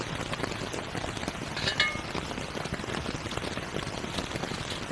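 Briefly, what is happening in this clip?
Steady rain falling on a nylon dome tent, heard from inside.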